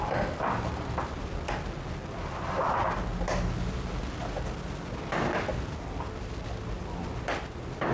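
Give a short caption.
Plastic fan grille being handled and snapped together.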